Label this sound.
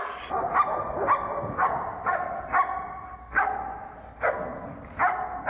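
dog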